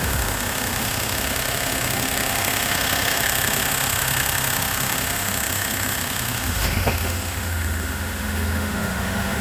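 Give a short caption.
2008 BMW 528i's straight-six engine idling steadily, heard close to the exhaust manifold downpipes with the new catalytic converters, flange gaskets and O2 sensors fitted.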